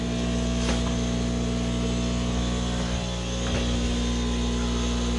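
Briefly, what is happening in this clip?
Backup aquarium air pump running with a steady electric hum, driving the tank bubblers.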